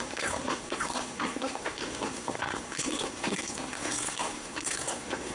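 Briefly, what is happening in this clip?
Crunching and chewing of deep-fried menbosha, bread-and-shrimp toast with a crisp fried crust, as it is bitten and eaten.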